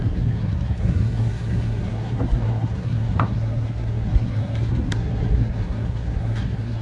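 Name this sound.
boat engine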